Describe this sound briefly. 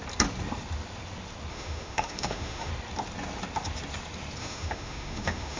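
Small clicks, taps and rustling of hands handling wires and connectors inside an open plasma cutter's metal case.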